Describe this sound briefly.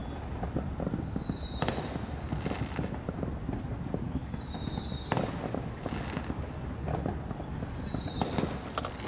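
Distant Independence Day fireworks and firecrackers popping and banging over a steady low rumble.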